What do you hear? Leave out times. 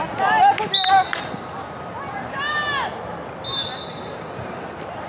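Shouts and calls from players and sideline spectators at a youth soccer match.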